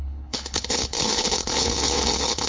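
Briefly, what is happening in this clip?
Electric arc welding on the steel actuator shaft.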